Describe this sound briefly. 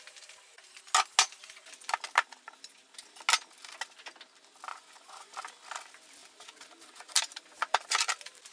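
Light clicks, taps and metallic clinks of hand work at a workbench, including a metal tin being handled and opened, scattered irregularly over a faint steady hum.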